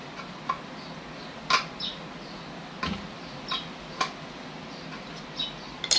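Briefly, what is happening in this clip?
Irregular light metallic clinks and taps of hand tools and parts being handled, over a steady low hiss.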